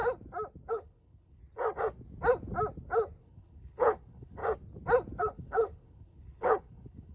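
Livestock guardian dogs barking in quick runs of three to five barks, about fifteen barks in all, the last a single bark near the end, over a low rumble.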